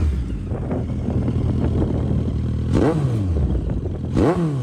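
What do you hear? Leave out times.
2014 Suzuki GSX1250FA's inline-four engine idling.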